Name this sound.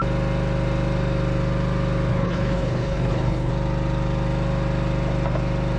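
truck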